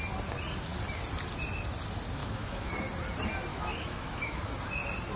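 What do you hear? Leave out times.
Ducklings peeping.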